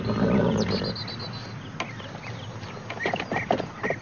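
A horse blowing or snorting through its nostrils in the first second, followed by a bird's short, rapid high trill, with a few light knocks after it.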